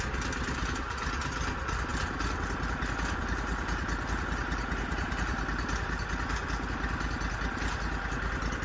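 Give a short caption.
Duromax XP23HPE 713cc V-twin engine running steadily, fitted with a Performance 670 Mikuni carburetor kit.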